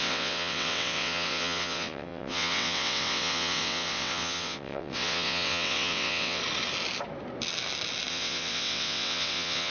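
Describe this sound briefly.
Electric arc welder crackling steadily as steel ripper shanks are welded to a heavy steel frame.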